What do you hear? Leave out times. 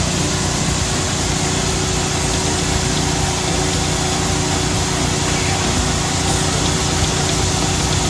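A small engine running steadily at idle, with a constant low hum.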